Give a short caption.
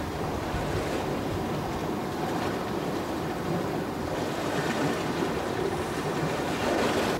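Steady wind buffeting the microphone over the rush of water, heard from a moving boat out on a lake.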